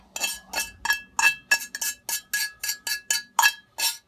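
A metal fork scraping and knocking against a cast iron skillet to get the hash browns out: about four sharp metallic clinks a second, each with a short ringing.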